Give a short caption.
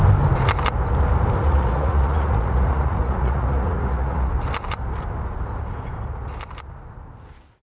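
Outdoor background noise with a steady low rumble and a few faint clicks.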